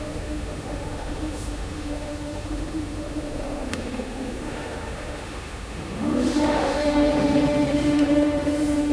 Rue Pouchet, Paris, France - Des messes de semaine
Morning mass at the Catholic Church of Saint-Joseph des Épinettes taking place in the 'Oratorie' at the back of the church. Recorded using the on-board microphones of a Tascam DR40 towards the back of the nave.